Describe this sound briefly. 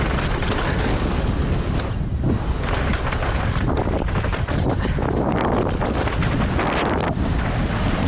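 Wind rushing hard over the camera microphone of a downhill mountain bike at speed, over the rumble and rattle of knobby tyres and the bike on a rough dirt and rock trail, with frequent short knocks from bumps.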